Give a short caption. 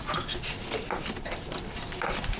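Plastic electrical connectors on an engine's wiring loom being unplugged and plugged into different sockets by hand: irregular clicks, clatters and rustles of wiring being handled.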